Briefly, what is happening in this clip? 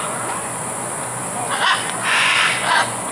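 Wild scarlet macaws squawking in the treetops: about ten loud, harsh, raspy calls at uneven intervals.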